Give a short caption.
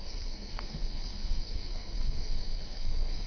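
Outdoor field ambience: a steady high insect-like drone over a loud, uneven low rumble.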